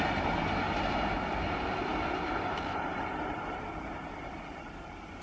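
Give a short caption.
A lone Indian Railways diesel locomotive running light. Its engine runs and its wheels roll on the rails, fading steadily as it moves away.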